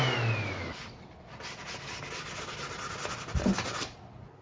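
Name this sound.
orbital sander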